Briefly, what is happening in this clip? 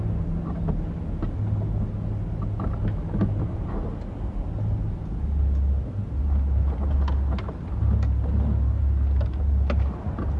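Scattered clicks and knocks of wiring and plastic trim being handled under a car's dashboard, over a low, uneven rumble.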